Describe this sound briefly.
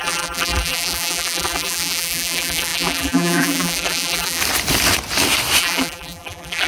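Plastic mailer bag crinkling and rustling as it is worked open by hand.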